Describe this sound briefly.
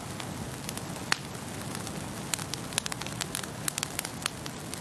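Fire crackling: a steady hiss with frequent sharp pops and snaps.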